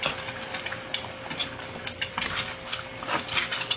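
A metal ladle stirring thick peanut sauce, scraping and clinking irregularly against the pot, over a faint steady hum.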